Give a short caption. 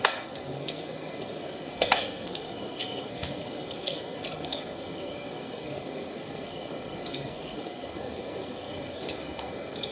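Computer mouse clicking at irregular intervals, single clicks and quick pairs of clicks, over a steady background hiss.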